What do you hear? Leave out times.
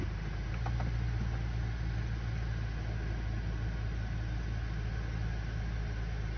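A few clicks and a warning chime beeping repeatedly.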